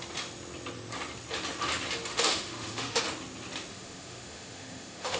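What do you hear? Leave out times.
Excavator working.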